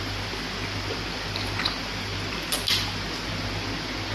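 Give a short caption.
Close-miked eating sounds: scattered sharp, wet mouth smacks and clicks from chewing pounded fufu with egusi soup eaten by hand.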